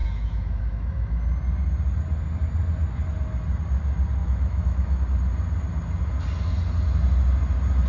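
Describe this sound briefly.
Diesel locomotive horn on an approaching freight train sounding three blasts.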